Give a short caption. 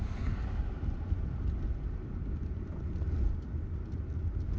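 Road noise heard inside a moving car: a steady low rumble of engine and tyres.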